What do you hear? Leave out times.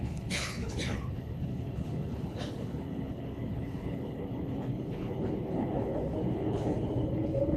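Shenzhen Metro Line 1 train running on elevated track, heard from inside the car: a steady low rumble with occasional clicks.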